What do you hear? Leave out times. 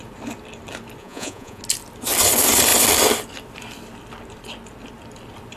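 Close-miked eating sounds: quiet chewing with small clicks.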